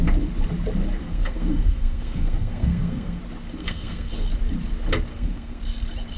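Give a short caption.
Water lapping and knocking against the hull of a fishing boat at sea, with an uneven low rumble of wind on the microphone.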